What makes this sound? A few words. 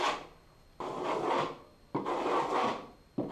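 drywall knife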